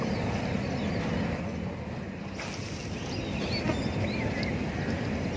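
Open-air lakeside ambience: a steady low rumble with faint bird chirps in the middle and a light click about three and a half seconds in.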